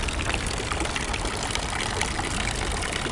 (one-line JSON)
{"title": "Pl. des Thermes, Aix-les-Bains, France - Fontaine", "date": "2019-11-16 16:50:00", "description": "Autour de la fontaine d'eau potable près de l'Astoria, bruits de la circulation urbaine.", "latitude": "45.69", "longitude": "5.92", "altitude": "274", "timezone": "Europe/Paris"}